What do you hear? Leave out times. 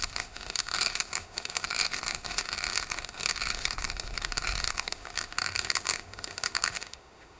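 Brace and bit boring into a slice of green ash log: the auger bit cuts and scrapes steadily as the brace is cranked round, with many small clicks and crackles of wood being cut.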